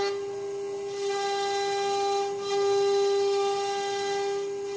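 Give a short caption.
CNC router spindle running with a steady high whine while its V-bit carves grooves into a wooden door panel. Over it, the cutting noise rises and falls as the bit works along the pattern.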